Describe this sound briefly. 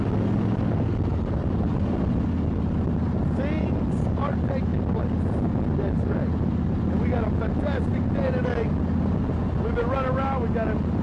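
Motorcycle engine running steadily while riding, with wind rushing over the microphone.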